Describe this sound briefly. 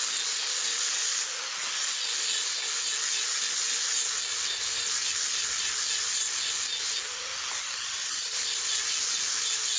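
Angle grinder fitted with a sanding pad, running steadily while sanding a pine board: a continuous hiss of abrasive on wood over a faint motor whine.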